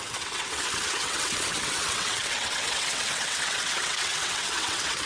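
Concrete pool spout pouring an arcing jet of water into a pool: a steady splashing rush that grows louder about half a second in.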